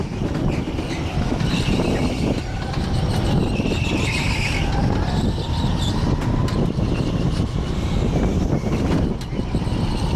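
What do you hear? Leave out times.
Go-kart driving laps on an indoor track, heard from on board: a loud, steady rumble with higher whines that rise and fall now and then.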